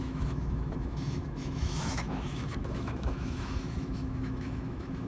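Paper rustling faintly as a hand slides over a picture book's pages and turns a page, loudest about two seconds in.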